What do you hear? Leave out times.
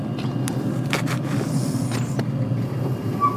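Lid of a Z Grills pellet smoker being lowered shut.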